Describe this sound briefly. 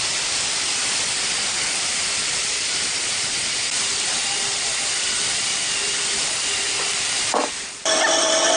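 Corded electric chainsaw running and cutting into a log.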